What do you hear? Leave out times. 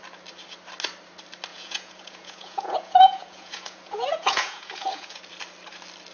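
A parcel's packaging being opened: irregular crinkling, rustling and small clicks.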